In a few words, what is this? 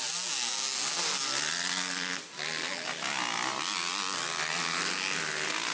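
dirt bike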